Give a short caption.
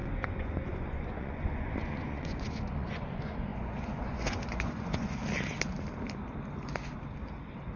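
Outdoor background noise.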